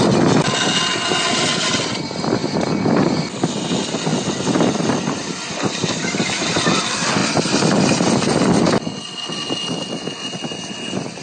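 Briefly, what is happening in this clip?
Bandsaw running and cutting a curve through a wooden board, the cutting noise rising and falling as the wood is fed into the blade.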